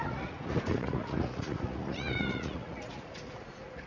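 A single short, high-pitched animal call about two seconds in, rising and then falling in pitch, over low background noise.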